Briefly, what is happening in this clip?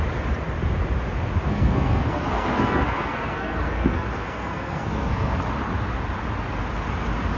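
City street traffic: cars, vans and buses driving past with a steady engine and tyre rumble.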